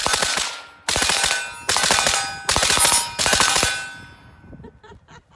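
Rapid fire from a short-barrelled 5.56 AR with a PSA 7-inch upper: five quick strings of shots in close succession, each followed by a metallic ringing, the last dying away about three and a half seconds in.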